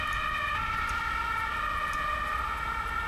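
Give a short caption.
Emergency vehicle siren wailing, its pitch slowly rising and falling.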